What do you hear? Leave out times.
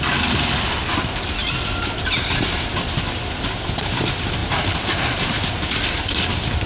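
Horses galloping loose over dirt footing, their hooves thudding in an irregular, rapid patter.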